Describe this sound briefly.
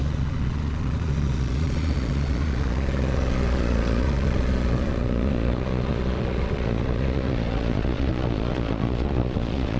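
Motorcycle engine running while riding, heard from the saddle, with its note rising and falling several times as the rider works the throttle and gears, over steady road noise.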